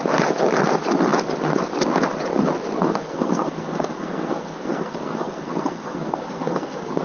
Lithuania, Utena, town park at winter
some dogs in the distance, and lonely passenger...